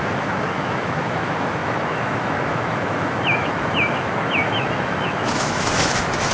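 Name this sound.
hare footsteps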